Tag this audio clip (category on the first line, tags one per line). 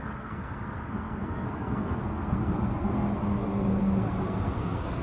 Sound effects > Vehicles
vehicle
engine
bus